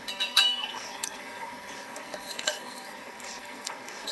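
A metal spoon clinks against the pressure cooker pot and the serving plate while lamb stew is lifted out. There is a quick cluster of light, ringing clinks about half a second in, then a few faint knocks.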